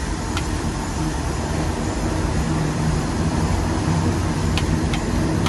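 Steady low rumble of a vehicle engine running, with a few faint clicks scattered through it.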